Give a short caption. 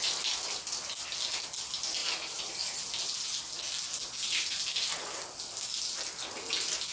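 Water from a garden hose spraying and splashing onto a concrete floor and a wire mesh rack, a steady hiss with uneven splashes.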